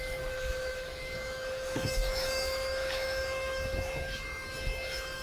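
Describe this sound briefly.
FRESMOL 12-volt corded car vacuum running with a steady high whine. Its nozzle rubs and scrapes along cloth seat upholstery, with a few light clicks.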